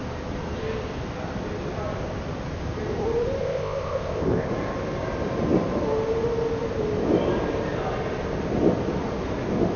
Ascolto il tuo cuore, città. I listen to your heart, city. Several chapters **SCROLL DOWN FOR ALL RECORDINGS** - Stille Nacht with howling wolves in the time of COVID19: soundscape.
"Stille Nacht with howling wolves in the time of COVID19": soundscape.
Chapter CXLVIX of Ascolto il tuo cuore, città. I listen to your heart, city
Thursday December 24th 2020. Fixed position on an internal terrace at San Salvario district Turin, about six weeks of new restrictive disposition due to the epidemic of COVID19.
Start at 11:47 p.m. end at 00:17 a.m. duration of recording 29’52”